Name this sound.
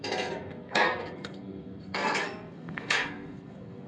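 steel beam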